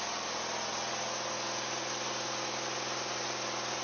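Zero-turn mower engine running steadily, driving a homemade bandsaw mill through its hydrostatic drive, with the blade and rubber-tired wheels spinning.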